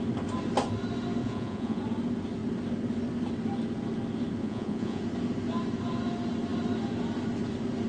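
Steady electrical hum of a tram standing still, heard from inside the driver's cab, with a few sharp clicks in the first second.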